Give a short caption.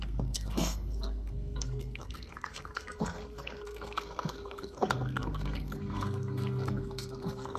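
A dog eating from a bowl: irregular chewing and smacking with many small clicks as it works through soft mashed food.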